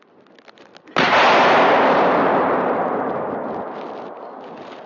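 An explosive demolition charge detonating about a second in: one sharp, very loud blast followed by a long echo that fades away over about four seconds.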